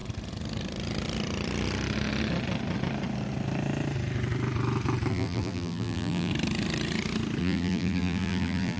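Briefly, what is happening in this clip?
Symco minibike engines running hard around a dirt flat track, revving up and down as the bikes accelerate and pass.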